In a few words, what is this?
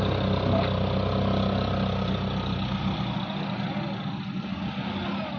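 truck engine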